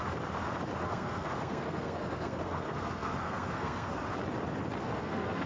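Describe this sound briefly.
Steady wind rushing over the microphone of a Honda Activa scooter while riding, with the scooter's engine and road noise beneath it.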